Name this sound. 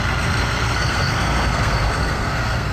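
truck engine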